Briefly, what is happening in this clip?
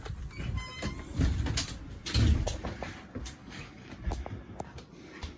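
A house door being opened and pulled shut: a run of clicks and knocks.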